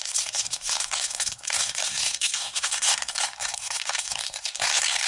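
Foil wrapper of a trading-card pack crinkling and tearing as the pack is opened, a dense run of crackles with a brief pause about four and a half seconds in.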